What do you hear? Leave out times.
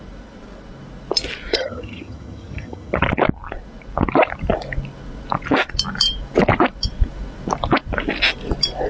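Close-up crunching.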